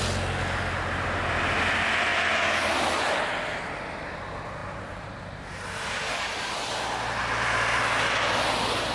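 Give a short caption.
Road traffic passing on a highway: several vehicles go by one after another, each swelling with tyre and engine noise and fading away.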